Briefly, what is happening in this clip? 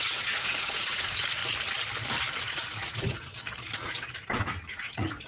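Food sizzling and crackling in a frying pan, which the teacher guesses is eggs being cooked, heard through an open microphone on a video call.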